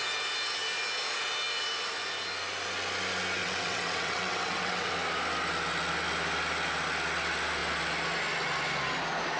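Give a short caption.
A band sawmill cutting through a log.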